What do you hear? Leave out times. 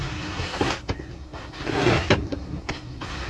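Irregular wet taps, scrapes and spatters of a foamed rug being washed with a hose and squeegee, over a low steady rumble.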